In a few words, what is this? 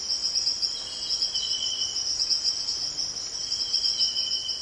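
insect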